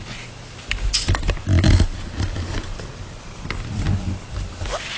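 Close rustling, clicks and low knocks as a cat brushes against the camera, loudest in a cluster of knocks between about one and two seconds in, with a few more near four seconds.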